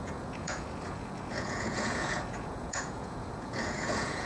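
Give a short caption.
A sharpening stone rubbed back and forth over the side face of a high-speed-steel lathe tool bit. There are about five slow, faint rubbing strokes, with a light click now and then between them. This is the hand honing that gives the tool a clean cutting edge after grinding.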